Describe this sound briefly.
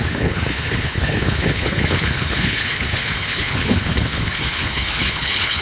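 Claas Lexion 600 combine harvester threshing maize with its Conspeed corn header, running side by side with a tractor, in a steady loud mechanical din with a hissing top and a fluttering low rumble.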